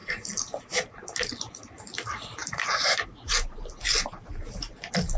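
Close-miked eating sounds: irregular wet smacks and clicks of chewing rice and fried fish curry, along with fingers squishing and mixing the rice by hand.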